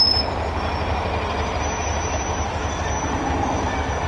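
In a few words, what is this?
diesel locomotive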